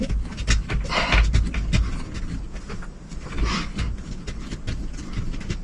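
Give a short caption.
Small screws being driven with a hand hex driver into the plastic rear bulkhead and shock tower of an RC truck kit: scattered light clicks and scrapes of tool and parts being handled.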